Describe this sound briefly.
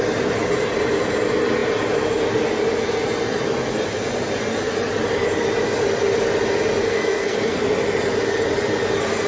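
A machine running with a steady whirring hum, even and unchanging throughout.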